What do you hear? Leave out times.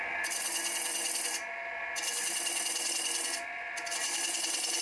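Turning tool cutting into a spinning figured maple bowl blank on a wood lathe: a steady scraping hiss of wood being shaved away, broken by short pauses as the tool lifts off between passes.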